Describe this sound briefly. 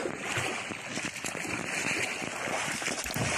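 Choppy sea waves slapping and splashing against a small outrigger boat's hull in an irregular, continuous churn.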